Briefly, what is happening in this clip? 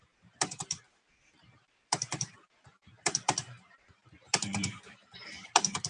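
Computer keyboard typing in about seven short bursts of rapid keystrokes, with brief pauses between them, as code text is edited.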